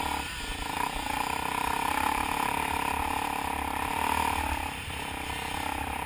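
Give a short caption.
Dirt bike engine heard from on board, running steadily at part throttle over rough dirt with an occasional knock from the bumps.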